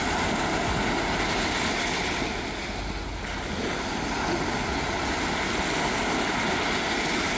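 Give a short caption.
Small Baltic Sea waves washing up a sandy beach.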